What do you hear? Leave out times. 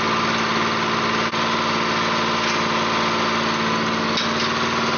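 Kubota tractor's diesel engine running while its front loader works, with a whine that rises and falls several times.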